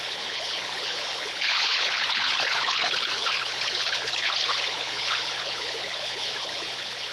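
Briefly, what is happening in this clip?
Shallow gravel stream running.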